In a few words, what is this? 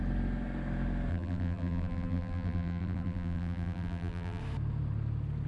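outboard motor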